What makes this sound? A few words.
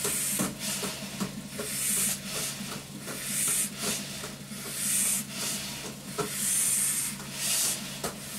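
breathing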